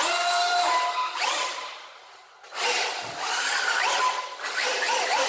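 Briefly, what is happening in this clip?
Traxxas UDR RC truck running on 8S, its brushless motor whining up and down in pitch as it accelerates and slows on a concrete floor.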